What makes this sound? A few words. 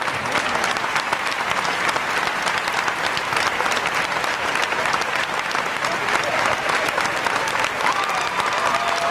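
audience applause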